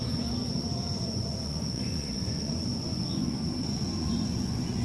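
Night-time outdoor ambience: a steady low rumble with a continuous high, thin cricket trill running through it.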